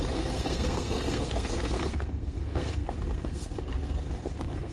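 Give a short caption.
RC rock crawler's electric motor and drivetrain running at crawl speed, with its tyres scraping and crunching over loose dirt and gravel as it climbs a steep bank.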